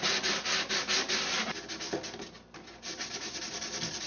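Sanding sponge rubbed by hand over a plywood-and-pine board in quick back-and-forth strokes, with a brief pause a little under three seconds in.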